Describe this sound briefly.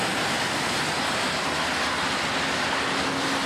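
Highway traffic passing close by: a steady, loud rush of tyre and engine noise.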